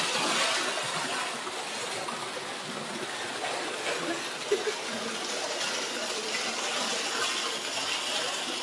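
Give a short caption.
Polar bear splashing into a pool and swimming.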